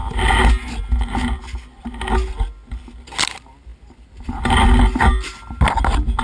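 Muffled rubbing and knocking as diving gear and regulator hoses shift against a body-mounted camera's housing, with a sharp click about three seconds in.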